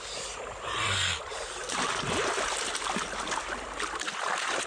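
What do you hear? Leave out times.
Stream water splashing and sloshing in irregular bursts as hands scoop and rub water over a pig carcass, rinsing it in the shallows.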